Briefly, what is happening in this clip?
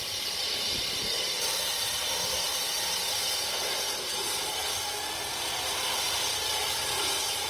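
Angle grinder with a Star Cup wheel grinding paint off a steel plate, running steadily under load with a whining tone over the grinding.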